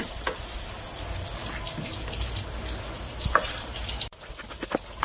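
Kitchen knife slicing ham on a bamboo cutting board, the blade knocking on the board now and then. A faint steady background hiss drops away suddenly about four seconds in.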